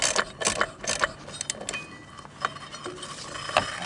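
Light clicks and knocks from hands working the CVT drive belt off a spread secondary clutch. The clicks come quickly in the first second and more sparsely after.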